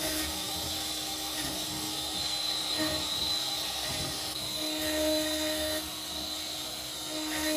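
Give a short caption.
Shapeoko XXL CNC router's spindle running with a steady high whine as a V-bit carves letters into a wooden board.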